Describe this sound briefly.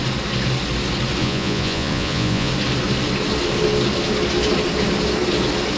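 Syil X7 CNC vertical mill drilling under flood coolant.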